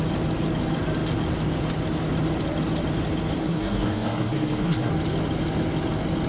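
Kartar combine harvester's diesel engine and cutting and threshing machinery running steadily under load while harvesting rice: a loud, even drone with a steady hum and a few light ticks.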